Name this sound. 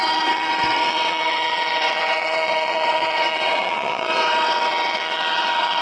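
model train horn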